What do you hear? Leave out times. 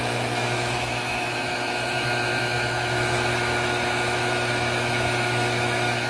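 A hot air tool's blower running steadily at a low setting as it heats heat-shrink tubing onto a repaired axle.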